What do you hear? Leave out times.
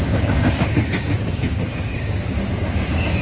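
BNSF double-stack and trailer intermodal freight train passing close by: a steady loud rumble of rolling wheels and cars that continues without a break.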